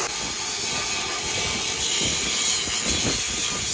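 An abrasive chop saw cutting steel tubing, its steady whine cutting off a fraction of a second in. After that, wind buffeting the microphone with a low, gusty rumble.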